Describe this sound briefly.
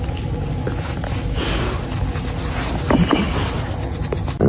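A hand scratching and rubbing a dog's ear: a soft, continuous rustling with small clicks.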